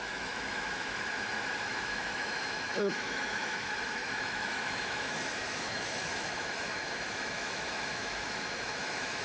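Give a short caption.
Heat gun running steadily, a constant rush of air with a faint steady whine, blowing hot air onto a thin copper strip.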